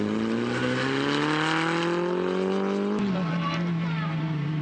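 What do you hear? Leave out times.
Rally car engines revving hard on a tarmac sprint stage, the pitch climbing and dropping again and again through gear changes and lifts.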